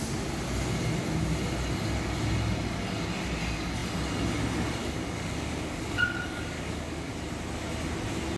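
The 1985 Ford Custom pickup's engine idling as a steady rumble. The sound cuts off abruptly about eight and a half seconds in, and a short swoosh follows near the end.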